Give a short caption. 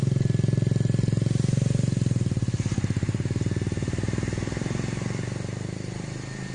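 Diesel engine of a MAN tractor unit pulling a low-loader trailer up a steep climb.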